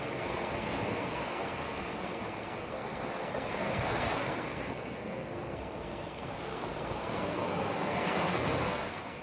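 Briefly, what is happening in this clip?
Sea waves breaking on the shore.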